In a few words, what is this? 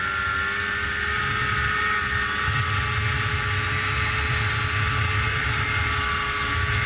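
snowmobile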